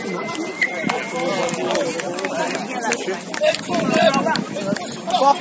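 Rugby players calling and shouting to each other across an open pitch, the words indistinct, with louder calls about four seconds in and again near the end.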